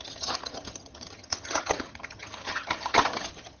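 Foil wrapper of a 2020 Topps Gallery baseball card pack crinkling in the hands as it is torn open, a run of irregular crackles.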